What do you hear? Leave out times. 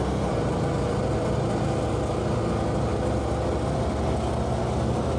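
Vehicle engine and road noise heard from inside the cab while driving uphill.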